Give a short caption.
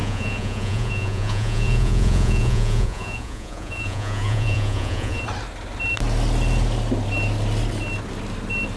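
Komatsu bulldozer's diesel engine running under load, its pitch stepping up and down.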